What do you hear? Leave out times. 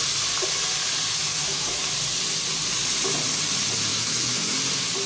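Sliced onions sizzling in hot oil in a nonstick pan, being fried to light brown as a spatula stirs them.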